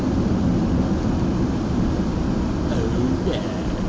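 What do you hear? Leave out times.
Car road noise heard from inside the cabin while driving: a loud, steady low rumble of tyres and engine.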